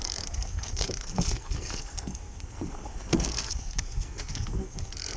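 Water splashing and lapping at the side of a kayak, with scattered knocks and rustles as a live mackerel is handled and put into a live-bait bag hung over the side. A low wind rumble on the microphone runs underneath.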